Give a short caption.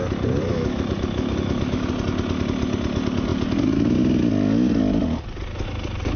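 Dirt bike engine running loud, its revs rising and falling again and again.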